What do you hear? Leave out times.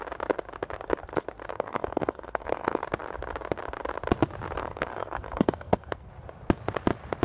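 A starmine fireworks barrage: many shells and ground mines bursting in rapid succession as a dense, continuous crackle.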